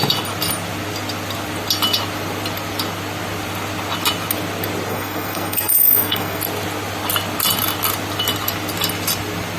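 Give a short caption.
Steel open-end wrench clinking and ticking against a nut and threaded rod as it is worked around in short strokes, tightening a puller to draw the small camshaft bearing out of a Yamaha FZ150i cylinder head. The clicks come irregularly.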